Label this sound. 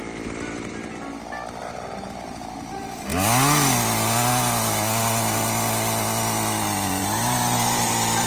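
chainsaw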